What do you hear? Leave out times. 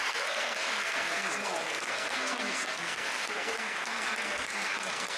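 Large audience applauding.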